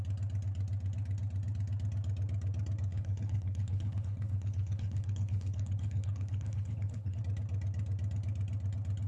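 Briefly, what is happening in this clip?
Kawasaki Vulcan 800 Drifter's V-twin engine idling steadily, a loud, even low pulsing hum.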